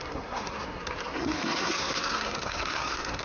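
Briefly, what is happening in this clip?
Fishing reel clicking and ratcheting as a hooked catfish is played.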